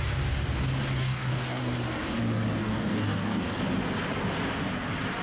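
The four Europrop TP400-D6 turboprop engines and eight-bladed propellers of an Airbus A400M Atlas run at full takeoff power as it lifts off and climbs into a steep banked turn. The drone is loud and steady, and its low propeller tone drops in pitch about two seconds in.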